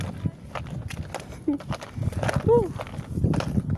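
Irregular footsteps and rustling handling noise of someone moving through garden vegetation, with a short voiced call that rises and falls in pitch a little before three seconds in.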